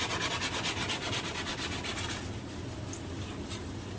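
Palette knife scraping acrylic paint across a stretched canvas in quick, repeated rasping strokes, easing off briefly past the middle and picking up again near the end.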